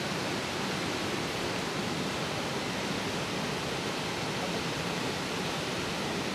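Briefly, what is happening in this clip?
Steady rushing of river water pouring over a weir: a constant, even hiss that does not change.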